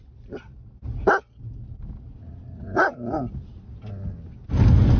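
A dog barking a few short times, the loudest bark about a second in and a quick double bark about three seconds in; the dog is worked up and aggressive. Near the end a loud steady noise of rain and the moving car cuts in suddenly.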